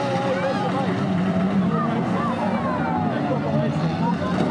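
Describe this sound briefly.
Several banger-racing cars' engines revving as the cars shove against each other in a pile-up, over a steady din of crowd voices.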